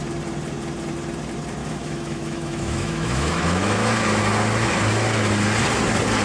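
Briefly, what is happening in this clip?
UAZ-469 off-road vehicle engines revving and working under load on steep slopes, the pitch rising and falling with the throttle.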